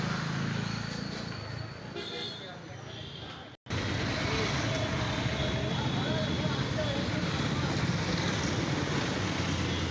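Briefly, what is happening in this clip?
Busy street background: road traffic and people's voices talking around the shop.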